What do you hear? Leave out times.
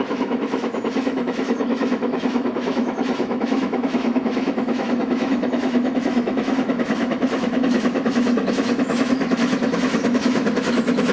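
LMS Princess Coronation Class Pacific No. 6233 Duchess of Sutherland, a four-cylinder steam locomotive, working hard up a 1 in 150 gradient. Its chimney gives a rapid, even beat of exhaust that grows steadily louder as it approaches.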